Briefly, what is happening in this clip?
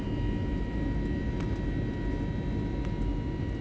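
Steady jet-engine roar of an Airbus A320 in its climb after takeoff, heard inside the cabin beside the engine, with a steady whine riding above the low rumble.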